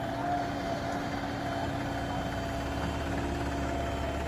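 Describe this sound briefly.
Diesel engines running steadily: a Mahindra 265 DI XP Plus tractor idling close by and a JCB backhoe loader running alongside, with a steady tone held over the engine noise.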